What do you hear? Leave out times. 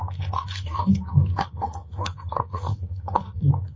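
Steady low running rumble inside a Strizh high-speed train carriage, with repeated crackling and clicking as a plastic packet of earphones is handled and opened, and indistinct voices at times.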